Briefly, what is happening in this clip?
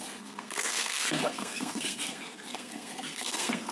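Painted canvas being cut and ripped off its frame.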